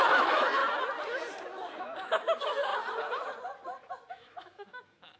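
Studio audience laughing at a punchline, loudest at the start and fading away over about five seconds.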